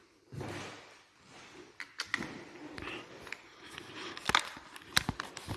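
Footsteps and creaks on old wooden floorboards: irregular sharp knocks and clicks that grow busier in the second half.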